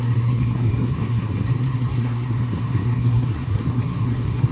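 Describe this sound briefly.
Steady low rumble of a moving road vehicle.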